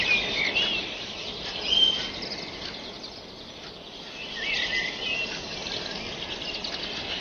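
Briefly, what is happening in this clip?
Small birds chirping and twittering in repeated clusters over a steady background hiss, with brief breaks a few times.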